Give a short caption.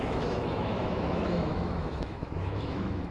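A car passing close by.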